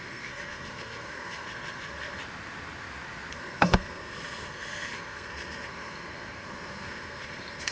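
Canon DSLR shutter firing: a sharp double click about three and a half seconds in, then two lighter clicks near the end, over a steady background hiss.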